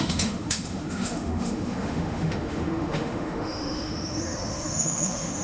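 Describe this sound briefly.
Metal clicks and rattles of a metro lift car's rear rescue door being worked open by hand with a triangle key, over a steady rumble.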